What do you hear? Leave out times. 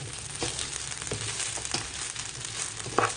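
Soaked basmati rice sizzling in melted ghee and butter as it is stirred and toasted in a nonstick pot with a wooden spatula: a steady hiss, with scattered clicks and scrapes of the spatula against the pot. The rice is being toasted until its grains turn glossy.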